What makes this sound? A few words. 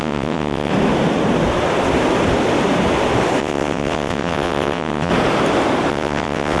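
river rapid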